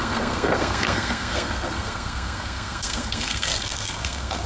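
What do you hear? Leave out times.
Electric kettle heating water.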